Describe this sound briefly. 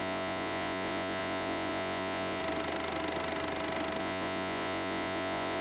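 Cine film projector running, its motor and film transport giving a steady mechanical whirr with a constant whine.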